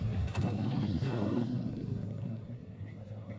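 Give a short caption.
Big V-twin cruiser motorcycle engines, Harley-Davidsons, running as bikes ride slowly past close by.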